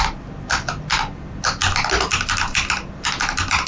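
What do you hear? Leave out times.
Typing on a Ducky One 2 SF mechanical keyboard: quick runs of key clicks broken by short pauses.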